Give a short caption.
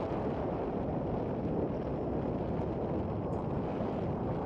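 Steady wind rumble buffeting the microphone over the running and road noise of a vehicle driving uphill along a winding road.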